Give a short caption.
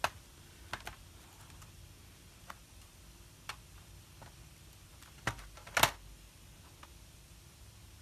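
Plastic clicks and snaps from a Dell Inspiron N5010 laptop's bottom case as a plastic pry tool works along its seam, a dozen or so at irregular intervals.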